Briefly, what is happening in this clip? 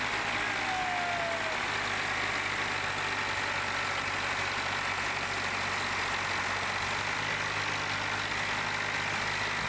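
Eicher 380 tractor's diesel engine running loud and steady under heavy load, straining to pull a loaded trolley with its rear wheels dug into sand and its front end reared up.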